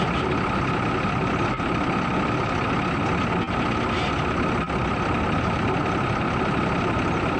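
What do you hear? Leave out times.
The Caterpillar 3116 inline-six diesel of a 1992 GMC TopKick feed truck runs steadily while working the truck's unloading auger.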